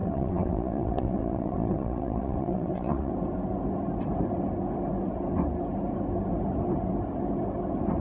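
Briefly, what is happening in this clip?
Tram running along the track, heard from inside the driver's cab: a steady rumble of wheels on rails and motor, with a few faint clicks.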